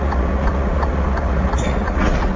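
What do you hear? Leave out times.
Semi-truck tractor's diesel engine running as it backs under a trailer to couple.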